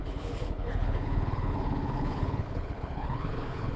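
Honda sport motorcycle's engine running steadily at low road speed, heard from the rider's position with some wind and road noise.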